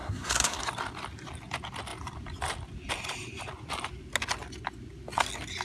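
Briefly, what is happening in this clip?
Wooden kitchen matchsticks rattling and clicking in their cardboard box as fingers dig through them and pull one out.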